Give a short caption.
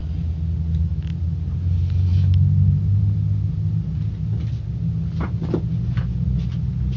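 Steady low rumble.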